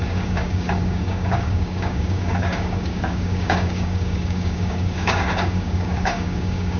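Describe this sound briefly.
Plastic spatula stirring and scraping peas, carrots and onions around a nonstick skillet, with irregular scrapes and taps against the pan over a low sizzle of the vegetables sautéing in butter. A steady low hum runs underneath.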